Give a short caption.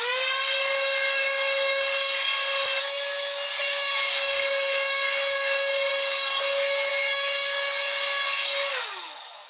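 Table saw cutting pine boards on a crosscut sled, its motor whine wavering up and down in pitch.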